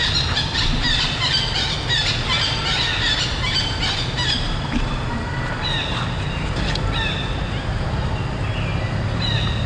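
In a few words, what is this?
animal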